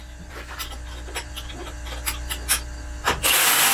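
Small metal clicks and clinks of the stabilizer hardware being handled. Near the end a cordless driver runs a bolt for about a second, loudly.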